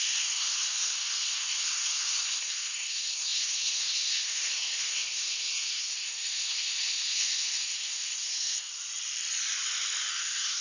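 Corded angle grinder cutting through the stamped-steel core support bar: a loud, steady, high-pitched grinding. The level drops about eight and a half seconds in, and near the end the disc's whine falls in pitch as it spins down.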